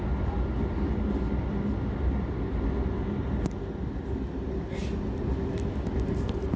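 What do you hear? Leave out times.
Steady low rumble and hum of a moving vehicle, with a few faint clicks.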